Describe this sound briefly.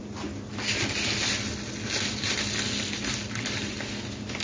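Sliced onions, green chillies and whole cumin seeds frying in hot oil in a non-stick frying pan.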